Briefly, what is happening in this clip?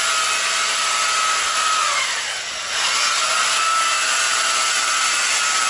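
Electric chainsaw cutting into a block of ice.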